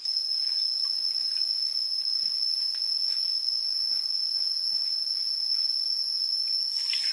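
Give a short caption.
A steady high-pitched insect drone, briefly joined by a fast pulsing chirp.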